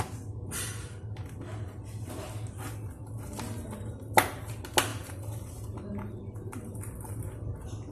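Handling of a shrink-wrapped cardboard box and a pair of scissors: scattered light taps and clicks, with two sharp clicks about half a second apart near the middle. A steady low hum runs underneath.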